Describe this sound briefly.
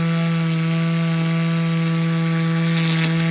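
String trimmer mounted on a small robot rover, its motor running at a steady high hum as it cuts weeds. The pitch sags briefly about half a dozen times, typical of the spinning line loading up in thicker growth.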